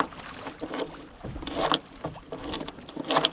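Water rushing and slapping against the hull of a small sailing dinghy under way through chop, surging louder in about five irregular bursts.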